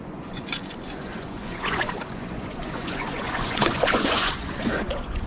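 Water splashing as a hooked coho salmon thrashes and swirls at the surface, irregular splashes growing louder from about one and a half seconds in.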